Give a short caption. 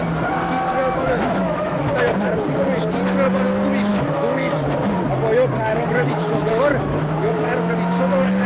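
Ford Focus WRC rally car's turbocharged 2.0-litre four-cylinder engine heard from inside the cabin at racing speed, its revs climbing through each gear and dropping back at every shift, again and again, over steady tyre and road noise.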